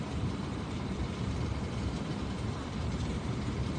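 Steady jet noise from a parked Airbus airliner, an even roar across the range with a rumbling low end.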